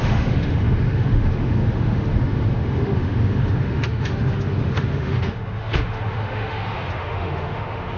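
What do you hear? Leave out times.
Steady low rumble of a car's cabin while driving, with a few light clicks over it.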